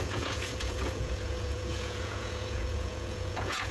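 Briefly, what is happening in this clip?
Metal spatula scraping and tapping on a tawa as chapatis are pressed and turned, with scattered clinks of steel utensils. Under it runs a steady low hum.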